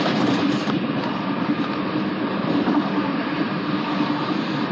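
Steady running noise of a passenger train heard from inside the carriage at speed: a rumble with a faint steady hum. A brief louder rush of hiss comes in the first second.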